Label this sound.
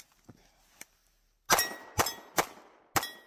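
pistol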